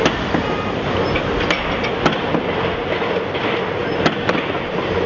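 Loud, steady vehicle rumble with a low hum, broken by sharp clicks at uneven intervals.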